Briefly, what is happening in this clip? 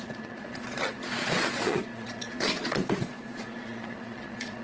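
Cardboard shipping box being handled and opened on a wooden workbench: scattered knocks and scrapes as it is turned over.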